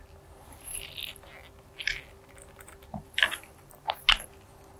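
Hand tools clicking and scraping on a battery terminal's bolt and nut as it is tightened down, in irregular short clicks.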